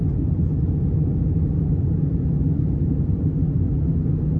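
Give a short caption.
Steady low roar of airflow and engines inside the cabin of an Airbus A321-200 airliner on descent.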